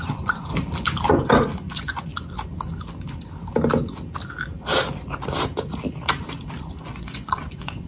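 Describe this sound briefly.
A person chewing a mouthful of chicken stewed in coconut milk with greens, close to the microphone.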